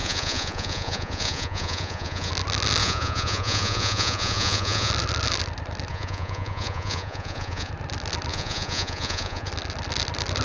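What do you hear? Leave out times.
Motorcycle engine running while riding a gravel dirt track, its pitch rising and falling in stretches as the throttle opens and closes. A steady hiss and many small clicks and rattles run throughout.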